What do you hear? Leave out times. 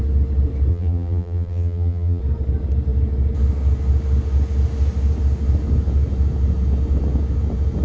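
Ferry's engines giving a steady low rumble on the open deck, with a constant faint hum above it and wind on the microphone.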